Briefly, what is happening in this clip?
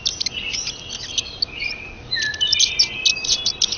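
Mice squeaking: many short, high chirps and quick runs of sharp chattering clicks.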